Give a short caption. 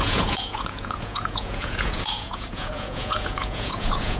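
Bubblegum chewed and cracked close to the microphone: a near-continuous run of sharp snaps and pops, broken by a few short pauses.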